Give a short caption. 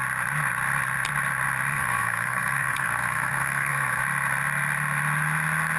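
Dirt bike engine running as the bike rides a trail.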